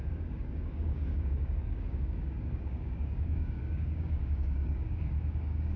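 Steady low rumble of a vehicle.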